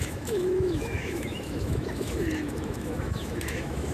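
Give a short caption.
Doves cooing over and over in low, rolling phrases, with small birds chirping now and then.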